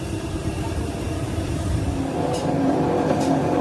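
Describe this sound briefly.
Steel wheel-rim roll-forming machine running, its rollers turning and pressing a steel rim band with a steady loud mechanical hum and grind.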